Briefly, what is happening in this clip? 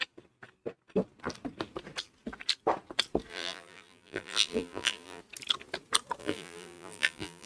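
Close-miked chewing and mouth sounds of someone eating a meal of rice with fried anchovies, tempe and peanuts.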